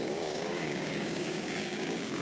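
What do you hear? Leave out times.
Several modified 125cc four-stroke underbone motorcycle engines revving hard together in a motocross race, their pitches rising and falling and overlapping.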